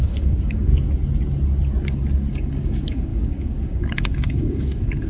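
Calico cat eating dry kibble, with irregular small crunches as it chews. A steady low rumble runs underneath.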